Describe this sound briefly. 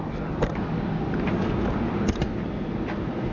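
Steady low rumble of industrial machinery.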